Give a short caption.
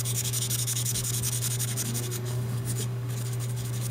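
L'emouchet twin-tip marker nib scratching across paper in runs of short, irregular colouring strokes, over a steady low hum.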